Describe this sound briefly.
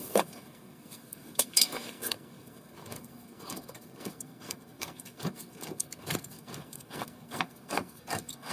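Socket ratchet clicking in quick runs as the 15 mm upper shock-mount bolt is backed out, with quieter pauses between runs.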